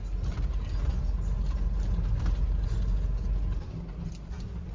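Mahindra Bolero pickup mini truck driving slowly over a rough dirt track, heard from inside the cab. Low engine and road rumble with the body and cab fittings rattling and knocking; the rumble eases a little about four seconds in.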